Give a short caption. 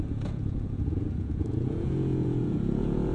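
Honda CBR250RR parallel-twin engine heard from on board as the motorcycle slows down, with rushing wind.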